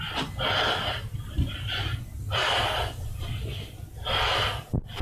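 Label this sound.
breathing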